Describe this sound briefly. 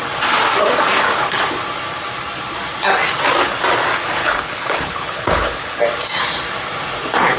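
Kitchen handling sounds: a bag of dry cassava fusilli rustling and the pasta being poured out into the pot, with several sharp knocks and clinks of pans and utensils.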